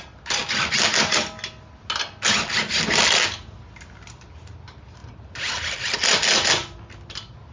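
Cordless impact wrench hammering lug nuts onto a car's wheel studs in three bursts of rapid clicking, each about a second and a half long.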